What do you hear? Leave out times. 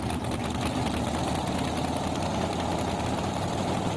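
Two small-tire drag race cars idling and blipping their engines while staged at the starting line.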